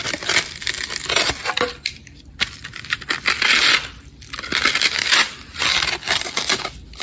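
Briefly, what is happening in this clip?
Foam board being cut: a run of irregular cutting strokes with short pauses between them.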